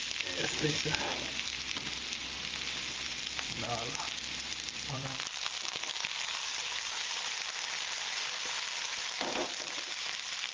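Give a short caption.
Chicken wings pan-frying in hot oil, sizzling steadily.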